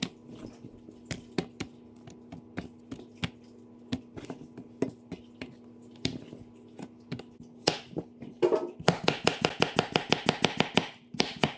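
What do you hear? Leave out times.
Chef's knife slicing vegetables, zucchini among them, on a wooden cutting board: a string of irregular knife knocks against the board.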